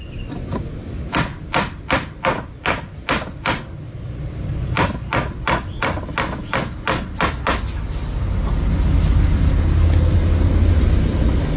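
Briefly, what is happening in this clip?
Hammer driving nails into a wooden lumber frame.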